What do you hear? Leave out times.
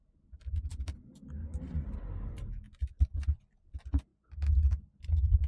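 Small screwdriver and hands working inside an opened MacBook Air.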